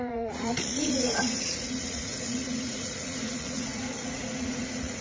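Kitchen tap turned on about half a second in, water running steadily, with a low steady hum underneath.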